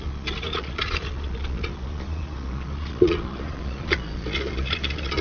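Numbered tokens rattling and clicking in a tin can as a hand rummages in it to draw one: a scatter of short irregular clicks over a steady low hum.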